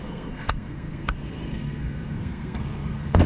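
Pickup truck engine idling steadily while warming up on a cold morning. Two sharp clicks come about half a second in, with a louder knock near the end.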